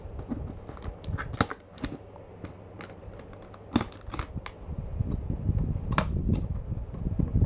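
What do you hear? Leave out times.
Hand stapler clicking as staples are driven into the corners of a cardboard model-kit box: a string of sharp snaps at uneven intervals, with the box being handled and a low rumble underneath.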